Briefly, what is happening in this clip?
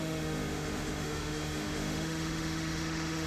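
A drill with a long auger bit boring into a live oak trunk for a through-bolt.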